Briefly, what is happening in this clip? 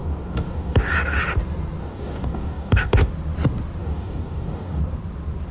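Stylus tip tapping and scratching on a tablet's glass screen as equations are handwritten. It comes in several bursts of quick clicks mixed with short scratchy strokes, with brief pauses between them.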